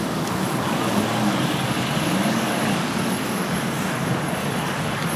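Steady road traffic noise from a busy multi-lane road, with no sharp events.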